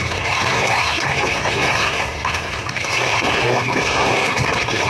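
Pond water splashing and trickling around a net crowded with live fish as they are picked out by hand, with scattered sharp splashes and a few louder ones near the end.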